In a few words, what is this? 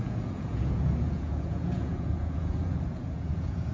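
pickup truck engine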